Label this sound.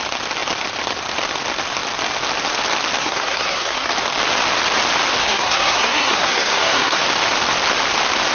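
rain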